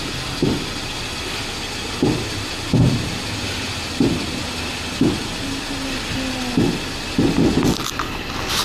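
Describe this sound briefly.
Distant fireworks bursting.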